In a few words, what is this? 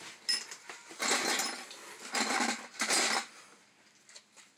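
rummaging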